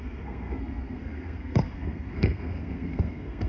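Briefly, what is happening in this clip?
A football being kicked on an artificial-turf pitch: a few sharp thuds.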